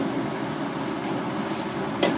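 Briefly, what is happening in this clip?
Greens stir-frying in a wok over a gas burner.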